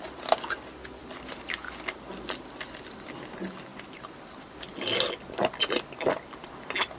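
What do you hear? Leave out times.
Close-miked mouth sounds of chewing, with many sharp wet clicks and smacks.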